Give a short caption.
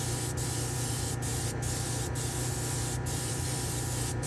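Airbrush spraying paint onto a small diecast truck cab: a steady hiss that stops and starts over and over with the trigger, with a couple of longer pauses.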